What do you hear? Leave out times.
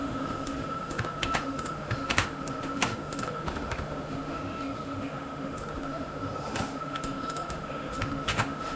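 Computer keyboard typing: scattered, irregular keystrokes while code is edited, over a faint steady hum.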